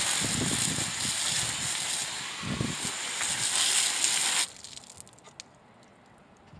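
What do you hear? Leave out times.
Garden hose spray nozzle jetting water onto crystals and rocks on a wire-mesh sifting screen.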